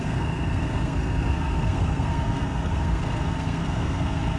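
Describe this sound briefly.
Road traffic heard from among the vehicles.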